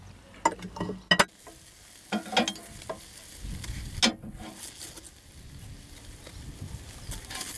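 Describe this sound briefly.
Metal tongs clicking and clanking against old cast-iron charcoal box irons, lumps of charcoal and a grill grate: many sharp, irregular clinks. A low steady hum sits underneath for most of the first two-thirds.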